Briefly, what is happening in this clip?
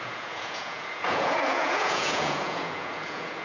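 1925 Ford Model T four-cylinder engine being cranked over in two loud bursts.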